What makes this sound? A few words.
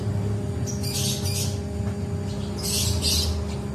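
bird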